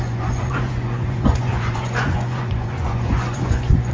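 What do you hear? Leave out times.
Irish Setters play-fighting.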